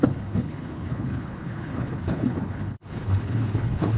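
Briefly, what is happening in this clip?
Outdoor ambience: a steady low rumble with scattered sharp clicks and crackles from a wood fire being fed with sticks under a cooking pot.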